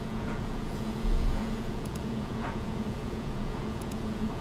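Steady low background hum, with one dull low thump about one and a half seconds in and a couple of faint high ticks later.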